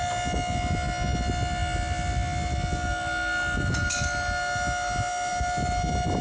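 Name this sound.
hydraulic pump motor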